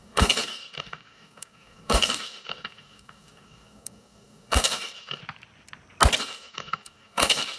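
Six shots from a 1942 Nagant M1895 revolver in 7.62×38mmR, fired at an uneven pace over about eight seconds. Each sharp crack is followed by a short trailing echo.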